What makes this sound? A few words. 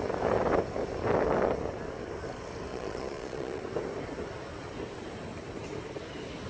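street traffic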